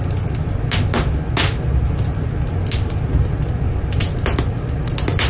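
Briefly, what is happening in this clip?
Wood fire crackling in a fireplace: irregular sharp pops and snaps, coming in quick clusters at times, over a low steady hum.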